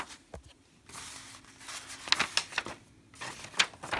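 Paper instruction sheets and plastic-bagged kit contents rustling and crinkling as they are handled, in irregular bursts with a few sharper crackles.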